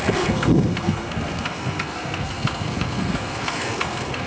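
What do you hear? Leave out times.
A bicycle being pedalled while it makes an abnormal noise that the rider cannot explain, over wind and road noise.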